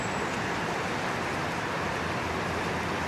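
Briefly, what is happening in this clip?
Steady city street traffic noise with no single event standing out.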